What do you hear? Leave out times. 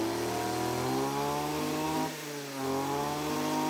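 Kawasaki TJ27 brush cutter's 27 cc two-stroke engine running at idle.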